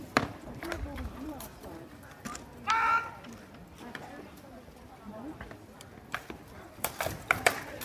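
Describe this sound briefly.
Rattan weapons striking armour and shields in an SCA armoured combat bout: irregular sharp knocks throughout, over a bed of spectator chatter.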